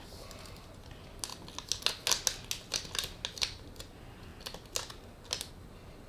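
Light crinkling and tapping of a small powder sachet being shaken and squeezed over a bowl: a run of quick, sharp clicks and crackles from about one and a half seconds in until about five and a half seconds in.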